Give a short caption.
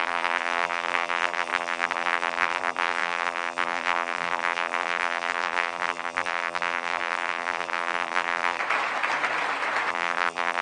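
Audience applauding steadily, a long, unbroken round of clapping from many people.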